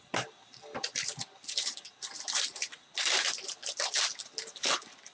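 Shiny foil wrapper of a 2016 Panini Limited football card pack being torn open by hand. It makes a series of sharp crinkling rips, busiest about three to four seconds in and stopping near the end.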